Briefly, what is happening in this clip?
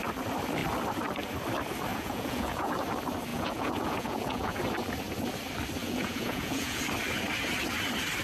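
Moving bus heard from inside the cabin: engine and tyre rumble with wind rushing past an open window.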